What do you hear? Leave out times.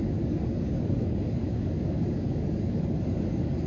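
Steady low rumble of a Boeing 737-800 in flight, its CFM56-7B engines and airflow heard inside the passenger cabin.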